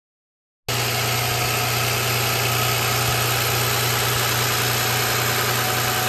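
Replacement Toyota 2GR-FE 3.5-litre V6 in a 2008 RAV4 idling steadily. It cuts in abruptly after about a second of silence.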